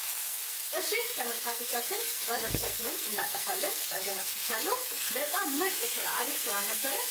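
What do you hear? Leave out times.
Lamb, mushrooms and tomatoes sizzling steadily in a non-stick frying pan as the tomatoes cook down, stirred with a wooden spatula that scrapes and squeaks against the pan again and again.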